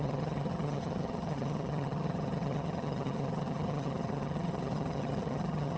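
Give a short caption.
Clone four-stroke single-cylinder kart engine running at steady low revs, with other kart engines around it, as the karts roll slowly in line.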